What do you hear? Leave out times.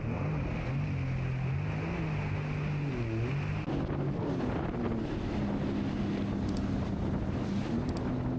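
Sea-Doo Fish Pro jet ski's engine running under way.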